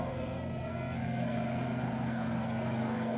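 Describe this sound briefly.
Douglas DC-3's twin radial piston engines and propellers droning as the aircraft climbs past close overhead.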